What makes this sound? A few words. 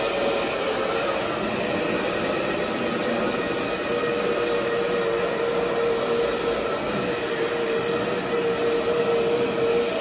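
hair dryer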